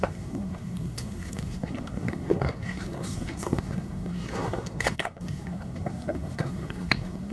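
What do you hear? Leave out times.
Eating soft tiramisu cake: chewing with scattered short, sticky mouth clicks, over a steady low hum.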